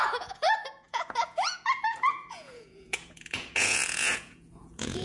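Flarp noise putty squeezed in its plastic cup, pushing trapped air out in fart-like squelches. The longest is a buzzy one near the end. A child is giggling in the first part.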